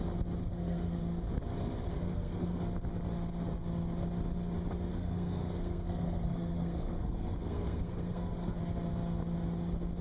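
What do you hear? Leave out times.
Motorboat engine running at a steady high speed while towing a water-skier, over a constant rush of water and wind.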